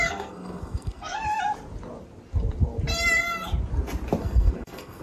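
Domestic cat meowing four times, each call short with a steady or slightly rising pitch. Low thuds come in between the calls.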